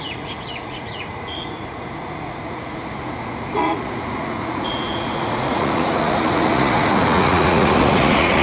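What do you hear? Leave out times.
Road traffic passing one vehicle after another, the noise swelling and fading several times.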